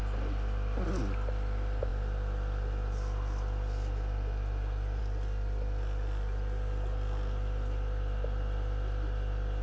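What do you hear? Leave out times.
Steady low electrical hum of fishroom equipment.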